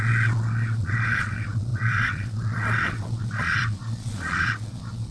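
Duck quacking in a run of about eight quacks, roughly one and a half a second.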